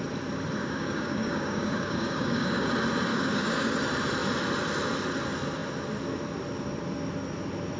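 A steady low rushing rumble played over loudspeakers, swelling between about two and a half and five and a half seconds in, as the performance's opening soundscape.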